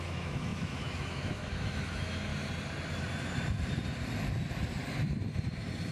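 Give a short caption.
Beechcraft King Air C90B's Pratt & Whitney PT6A turboprop starting.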